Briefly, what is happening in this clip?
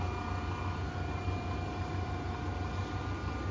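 Large-format CNC quilting machine running, its sewing head stitching as it travels along the gantry: a steady machine hum with a few steady whining tones above it.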